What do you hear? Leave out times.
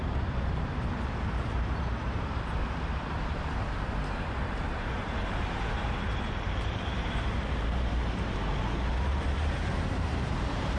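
Steady city street traffic noise, with motor vehicles running by.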